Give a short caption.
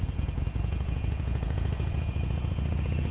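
Motorcycle engine running steadily under the rider at low speed.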